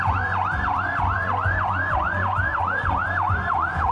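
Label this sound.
siren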